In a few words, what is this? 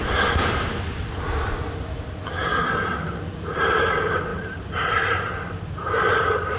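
breathing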